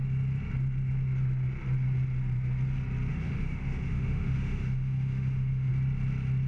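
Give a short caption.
Motorcycle engine running at a steady cruise, heard from on the bike.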